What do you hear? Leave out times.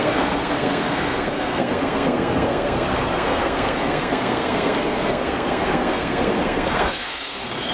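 Budd-built stainless-steel R-32 New York City subway train pulling into the station and slowing, a steady rumble of wheels on rails with clickety-clack.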